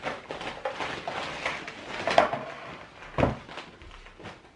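Plastic shopping bag rustling and crinkling as Tefal non-stick frying pans are pulled out of it and set down on a wooden table, with a couple of knocks of pan on pan or table, the loudest about three and a half seconds in.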